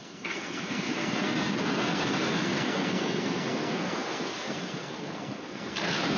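Surf washing up over sand in a swelling rush, with wind on the microphone. A second, louder rush starts about five and a half seconds in.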